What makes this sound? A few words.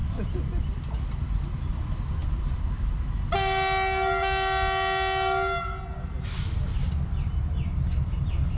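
diesel locomotive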